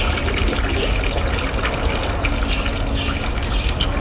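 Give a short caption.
Water trickling and splashing into a washbasin as a baby monkey's face is rinsed and rubbed by hand, a steady wash of water noise dotted with many small splashes and drips.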